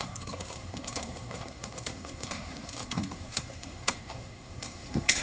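Small irregular clicks and scrapes of a screwdriver tightening a terminal screw on a duplex receptacle, with a sharper click near the end.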